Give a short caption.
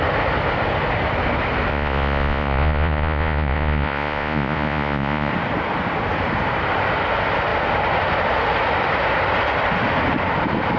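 Steady jet noise from a Boeing C-17 Globemaster III's four Pratt & Whitney F117 turbofan engines running on the ground, as the transport reverses under its own thrust.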